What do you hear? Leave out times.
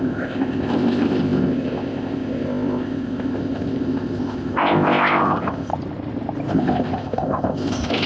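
Small off-road vehicle engine running under way, its pitch rising and falling with the throttle, with several brief scraping, brushing noises over it.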